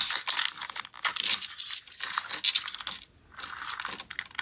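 Handling noise from a long chain necklace with charms being stretched out and measured: short, irregular rustling and crinkling bursts with small clicks, stopping for a moment partway through.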